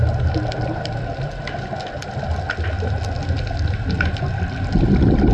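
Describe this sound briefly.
Underwater sound of a scuba diver breathing through a regulator: a steady low bubbling rumble.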